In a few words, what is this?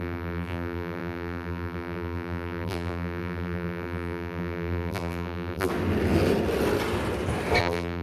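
room hum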